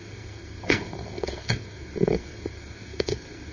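Handling noise from a camera being repositioned: one sharp click about half a second in, then a few faint clicks and light rustles.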